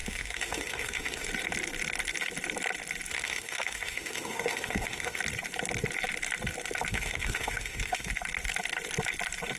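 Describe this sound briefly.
Underwater sound on a coral reef: a dense, steady crackle of tiny clicks over a hiss of water, the crackle typical of snapping shrimp.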